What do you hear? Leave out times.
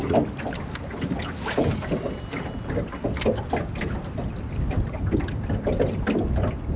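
Small choppy waves lapping and slapping irregularly against the hull of an aluminum jon boat, with light wind.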